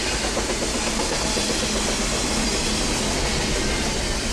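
Double-stack container cars of a fast CSX intermodal freight train rolling past: a steady rumble of steel wheels on rail, with a few wheel clicks about a second in.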